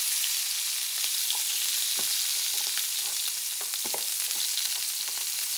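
Kangaroo loin searing in butter in a hot frying pan: a steady hissing sizzle with scattered sharp pops of spitting fat.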